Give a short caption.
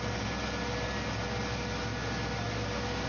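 Engines of concrete-floor machinery running steadily.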